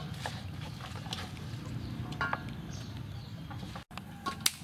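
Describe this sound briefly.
Wet squelching and slapping of hands working marinade into raw whole chickens in a steel bowl, heard as irregular short smacks and clicks over a steady low hum.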